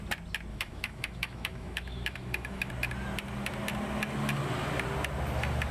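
Clicks as the input selector buttons on a Sony stereo receiver are pressed in turn, the selector now switching sources after its front-board chipset was reheated, over a steady low rumble that grows louder in the second half.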